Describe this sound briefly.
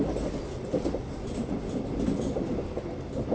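Alstom X'Trapolis electric suburban train running on the line, heard from on board: a steady low hum and rumble with irregular knocks and clicks from the wheels on the track.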